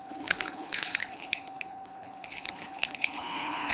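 Knife blade working a mussel shell open: scattered small clicks and taps of steel and shell, with a wet squish. A short breathy noise comes near the end.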